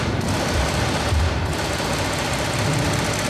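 Many camera shutters clicking rapidly and overlapping in bursts, with two short breaks early in the run, as press photographers shoot a posed handshake.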